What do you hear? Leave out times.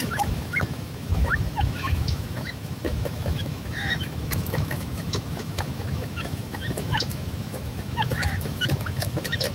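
Grey francolins foraging in dry soil: scattered faint clicks and scratches of beaks and feet in the dirt, with a few soft, quiet notes from the birds.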